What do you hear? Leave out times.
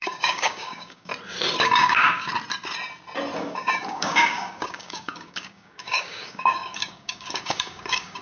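Fingers scraping and knocking around a stainless steel bowl, wiping up the last of the food: irregular clinks and scrapes, some leaving the bowl ringing briefly.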